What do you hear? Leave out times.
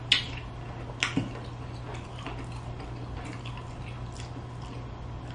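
Wet mukbang eating sounds: chewing and lip smacking over saucy seafood.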